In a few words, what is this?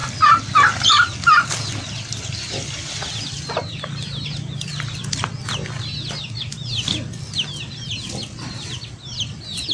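chicken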